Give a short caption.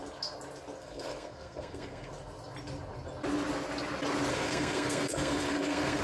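Metal ladle stirring and scraping in a wok of bubbling sweet and sour sauce, with sharp clinks of the ladle against the wok.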